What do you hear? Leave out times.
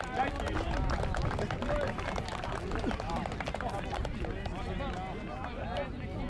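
Several people's voices chatting at once, with scattered sharp hand claps and slaps.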